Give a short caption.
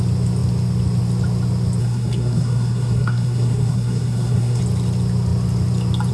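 Thin stream of water from a bathroom faucet running steadily into a porcelain sink.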